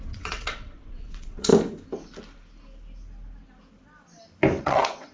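Metal hand tools clinking and knocking against the RC truck's small steering parts and the wooden table: a sharp click about half a second in, a louder clack about one and a half seconds in, and two loud knocks close together near the end as the pliers are set down. A low steady hum sits underneath and fades out a little past the middle.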